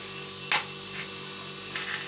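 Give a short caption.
Metal spatula tapping and scoring a frozen sheet of ice cream on a rolled-ice-cream cold plate: scattered sharp clicks and knocks.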